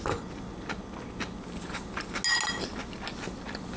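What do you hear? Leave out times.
Close-miked eating of stir-fried chicken and bell peppers: quiet chewing and soft crunches.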